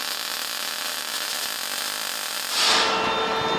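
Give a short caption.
MIG welder arc laying a bead around a notched steel tube joint, a steady hiss in two runs.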